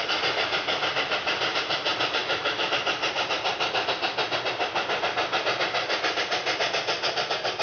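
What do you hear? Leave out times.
K-27 2-8-2 steam locomotive working across a truss bridge, its exhaust chuffing in a fast, steady rhythm with steam hiss, growing louder as it approaches.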